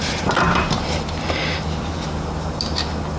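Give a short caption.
Metal clinks and clicks in scattered clusters as the exhaust header pipe and its flange are fitted by hand onto the exhaust-port studs of a 1981 Honda Goldwing GL1100 and the flange nuts are started.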